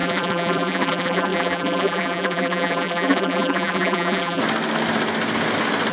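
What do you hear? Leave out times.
Bobst Media folder-gluer running at production speed, about 50,000 pocket folders an hour: a steady, dense mechanical whir and clatter of belts and carriers with a constant hum underneath.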